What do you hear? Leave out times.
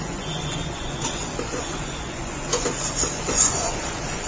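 A spatula stirring and scraping thick tomato-onion masala in a metal kadai, with scattered soft clicks and scrapes against the pan over a faint steady frying sizzle.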